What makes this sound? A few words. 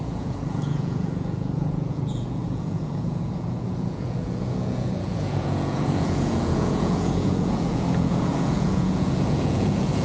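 draining water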